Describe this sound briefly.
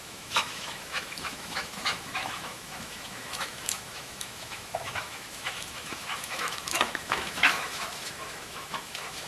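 Two dogs, a Labrador retriever and a Rhodesian Ridgeback mix, snuffling and moving about in snow.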